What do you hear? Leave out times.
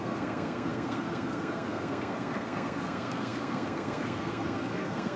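A steady machine drone with a faint constant whine, holding an even level throughout.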